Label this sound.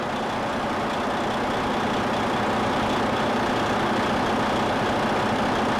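truck engine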